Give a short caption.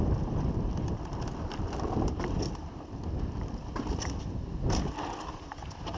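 Wind buffeting a GoPro microphone over the rumble of knobby tyres on a dirt trail as a full-suspension mountain bike (2015 Trek Fuel EX 7) descends at speed. Many short clicks and knocks through it from the chain and frame rattling over bumps.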